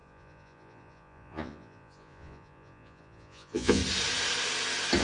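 After a few quiet seconds, minced beef dropped into hot oil in a pot starts a loud, steady sizzle.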